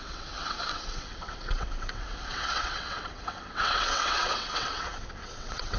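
Snowboard sliding over snow, a scraping hiss that swells and fades and is loudest about halfway through, with two sharp clicks, one near the end.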